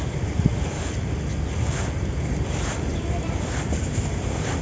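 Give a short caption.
Wind buffeting the microphone, a steady low rumble.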